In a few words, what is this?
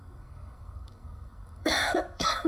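cough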